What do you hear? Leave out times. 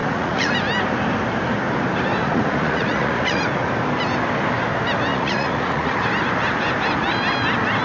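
Many birds calling over a steady background hiss.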